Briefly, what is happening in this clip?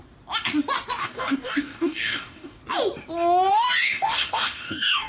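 A baby laughing hard in repeated bursts of high-pitched giggles.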